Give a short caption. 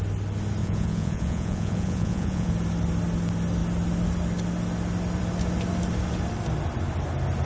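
Dodge Ram 1500 pickup engine and automatic transmission heard from inside the cab while driving.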